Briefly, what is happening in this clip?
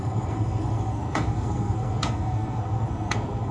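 A metal spoon clinking and scraping against a glass jar and a nonstick frying pan as salsa is spooned over potatoes and stirred: scattered sharp clicks.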